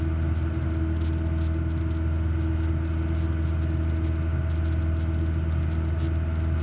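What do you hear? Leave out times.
Robin DR400 light aircraft's piston engine and propeller running in a steady, unchanging drone in the climb, heard from inside the cabin.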